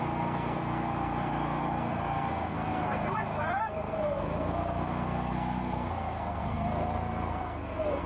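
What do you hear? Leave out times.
A Coot ATV's engine runs as it drives along a trail. Its pitch drops and climbs again several times as the throttle is eased and opened.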